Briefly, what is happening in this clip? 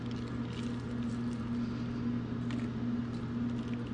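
Steady hum of restaurant kitchen machinery.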